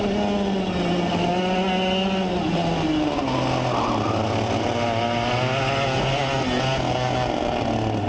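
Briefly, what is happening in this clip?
Racing kart engine heard on board at high revs, its pitch holding steady on the straights and dipping briefly in the bends.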